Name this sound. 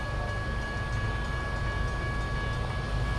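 train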